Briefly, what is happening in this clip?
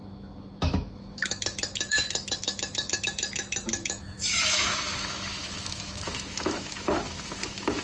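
Two knocks.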